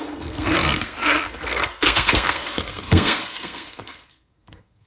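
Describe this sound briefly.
Latex balloons being handled and cut open with scissors over a glass bowl of slime.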